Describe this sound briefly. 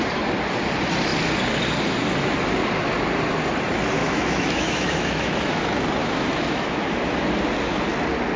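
Go-karts lapping an indoor track: a loud, steady din of kart engines filling a large hall.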